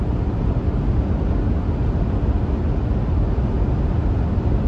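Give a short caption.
Toyota Land Cruiser 300 GR Sport driving at a steady speed: a loud, even rush of road and wind noise with a faint, steady engine hum underneath.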